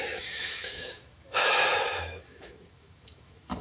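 A man's breathing close to the microphone: a soft exhale trailing off, then a second breath about one and a half seconds in.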